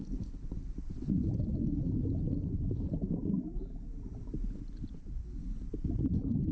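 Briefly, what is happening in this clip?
A scuba diver breathing through a regulator, heard underwater.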